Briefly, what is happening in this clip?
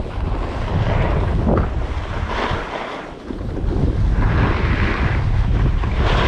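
Wind buffeting a camera microphone carried by a skier going downhill.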